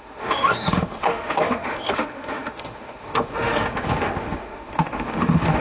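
Handling noises inside a John Deere tractor cab as someone climbs in and settles: a short rising squeak just under a second in, then sharp clicks and knocks from the cab's door and fittings, a few of them loud.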